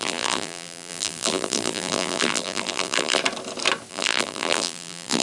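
Irregular sharp clicks and knocks of a plastic filter-head bracket and a Phillips screwdriver against the back of a Keurig coffee brewer as the bracket is hung on its mounting screws.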